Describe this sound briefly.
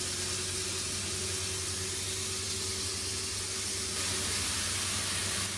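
Plastic pelletizing line running.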